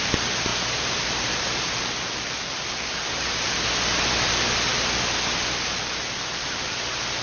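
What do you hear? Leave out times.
Static hiss from a radio receiver with a steady low hum underneath.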